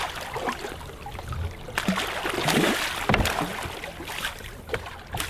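Water splashing as a hooked paddlefish thrashes at the surface against the side of a boat while being grabbed by hand, loudest in the middle, with a few sharp knocks.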